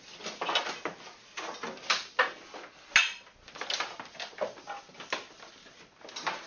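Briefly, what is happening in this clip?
Wooden go bars clattering and knocking as they are sprung into place one after another, clamping a harpsichord soundboard down onto its glued frame. Irregular knocks and clicks.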